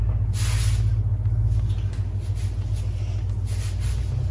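A steady low hum, with a few faint short hisses about half a second in and again near the end.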